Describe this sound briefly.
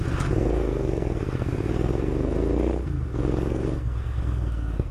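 Motorcycle engine running as the bike pulls away.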